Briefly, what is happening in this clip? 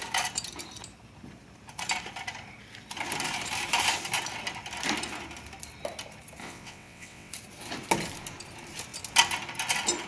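Sheathed electrical cable being handled and worked into a metal switch box.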